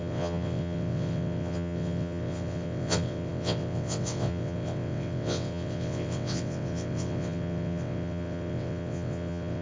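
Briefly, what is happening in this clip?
Hex key turning the jaw cap screws and the steel jaw blocks of a Metz hand shrinker-stretcher being lifted out and refitted, as the shrinking jaws are swapped for the stretching jaws: scattered light metal clicks and clinks, a few sharper knocks, over a steady hum.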